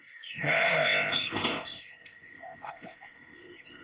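A goat bleating once off camera, a wavering call lasting about a second and a half.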